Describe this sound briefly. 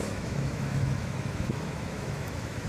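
Steady low rumble of motor vehicle engines and street traffic.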